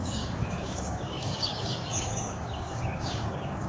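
Birds chirping, a handful of short calls scattered through, over steady low background noise.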